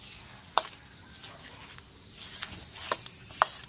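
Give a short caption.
A hand rubbing and squeezing whole wheat flour in a stainless steel bowl, a soft rustle with a few sharp clicks against the bowl.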